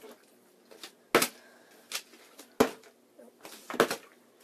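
Plastic water bottles with some water inside, flipped and thudding down on a wooden surface. There are several sharp knocks roughly a second apart, and the loudest is a quick double knock near the end.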